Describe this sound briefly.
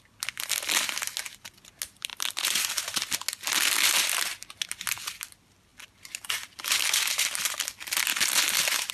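Thin plastic packaging crinkling as strips of small bags of diamond-painting resin drills are handled, in several bouts with short pauses between them.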